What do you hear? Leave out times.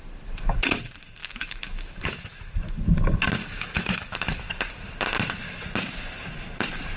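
Fireworks being hand-fired.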